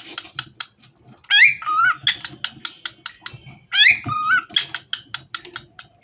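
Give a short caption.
Pet cockatiel singing and whistling.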